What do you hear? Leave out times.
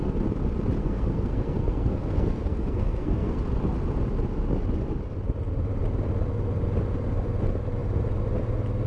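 Motorcycle cruising at highway speed, heard from the rider's own bike: steady engine drone mixed with heavy wind and road rumble on the microphone.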